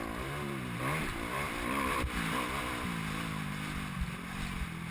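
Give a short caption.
Motocross bike engine heard from a helmet-mounted camera, revving up and dropping back over and over as the rider accelerates and shifts around the track.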